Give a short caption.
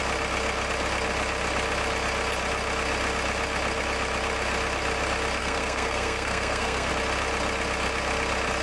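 An engine idling steadily.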